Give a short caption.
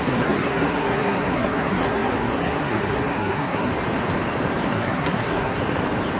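Steady rumble of a long freight train's cars rolling away down the track.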